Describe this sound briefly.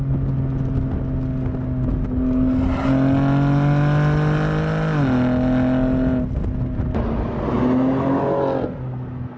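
BMW G80 M3's twin-turbo S58 inline-six exhaust running through SSR race downpipes, in a run of edited clips: rising and falling rev sweeps under acceleration, and stretches of steady cruising, with the sound jumping at each cut. Some clips are recorded right at the exhaust tips, others inside the cabin.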